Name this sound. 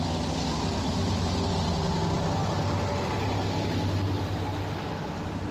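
train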